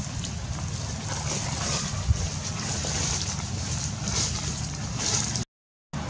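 Outdoor ambience: a steady, fluttering low rumble of wind on the microphone under a high hiss, with faint scattered rustles and one sharp knock about two seconds in. The sound cuts out for about half a second near the end.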